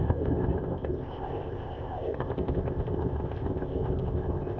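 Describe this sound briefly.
Underwater sound of a diver breathing through a regulator, with air bubbling and gurgling out.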